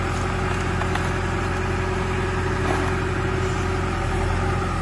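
Diesel engine of heavy logging equipment running steadily at idle.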